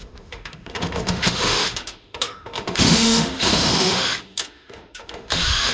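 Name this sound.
impact driver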